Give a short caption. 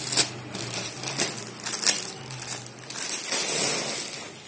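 Thin clear plastic wrapping crinkling and rustling as it is handled around a keyboard.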